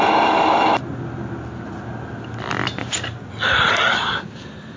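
A steady humming from the running HO-scale model train layout stops abruptly about a second in. It is followed by a few sharp clicks and a short rustle as the phone filming it is handled and moved.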